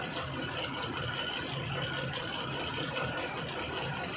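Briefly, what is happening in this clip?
Heavy engine idling steadily, a low even rumble with no changes in speed.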